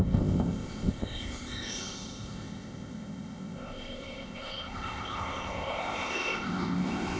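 Heavy trucks and traffic passing on a highway, with a diesel engine drone and low rumble throughout. A vehicle horn sounds in several short honks from about three and a half seconds in to near the end.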